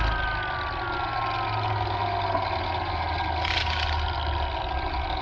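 Weed eater (string trimmer) motor and spinning line heard in slowed-down, slow-motion playback: a low steady drone with a whine that slowly falls in pitch. It cuts off suddenly near the end.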